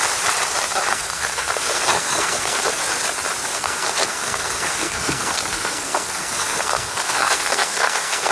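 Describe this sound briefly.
Skis sliding over groomed corduroy snow: a steady scraping hiss with small crackles.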